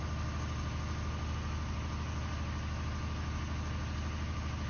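A heavy vehicle's engine idling steadily, a low even hum with a constant hiss over it.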